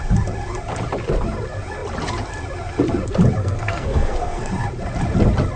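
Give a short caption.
Water slapping and sloshing against the hull of a small fishing boat, with a low wind rumble and scattered small knocks and clicks.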